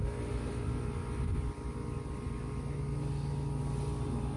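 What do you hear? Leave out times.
Domestic cat purring in a steady low rumble while being stroked.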